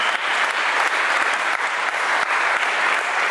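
Spectators applauding, a steady dense clapping that runs without a break.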